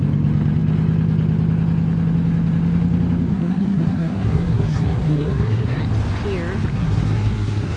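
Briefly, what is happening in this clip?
Car engine heard from inside the cabin while driving slowly.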